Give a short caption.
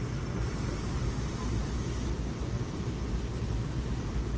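Airliner cabin noise in flight: a steady low rumble of engines and airflow heard from a window seat.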